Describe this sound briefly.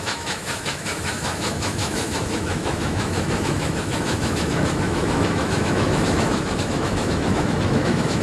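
Steam train passing beneath.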